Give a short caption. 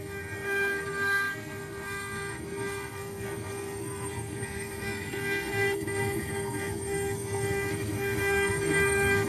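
CNC router at work: its water-cooled spindle runs with a steady high whine, while the stepper motors driving the axes add higher whines that come and go as the gantry moves, over a low rumble.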